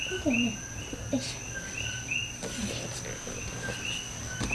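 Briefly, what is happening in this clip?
Coqui frogs calling.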